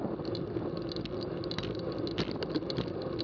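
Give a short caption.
Steady wind and road noise from a road bike riding at race speed in a bunch on a concrete road, with a low steady hum and many scattered clicks and ticks.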